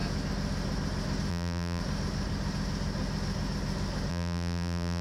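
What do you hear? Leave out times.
A boat's engine running steadily with an even low drone, heard from on board while the boat is under way.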